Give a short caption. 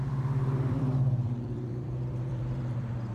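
A motor vehicle passes close by on the road.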